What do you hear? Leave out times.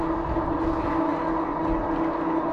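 Steady whine of several held tones that never change pitch, from a bicycle riding at an even pace on smooth pavement, over a rough low rumble of wind on the microphone.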